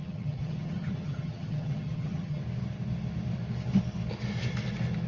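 A faint, steady low hum, with a small click about three and a half seconds in and light handling rustle near the end.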